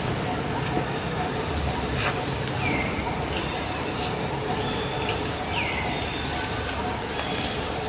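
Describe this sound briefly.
Forest ambience: a steady faint hiss with insect buzz, and a handful of short, high-pitched animal chirps scattered through, several of them sliding down in pitch.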